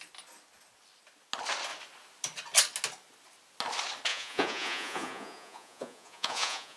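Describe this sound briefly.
Rifle shots on a covered shooting range, several irregularly spaced reports each with a short echo.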